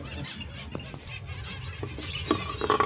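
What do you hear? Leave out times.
A colony of small finches chirping, a steady chatter of many short high calls overlapping.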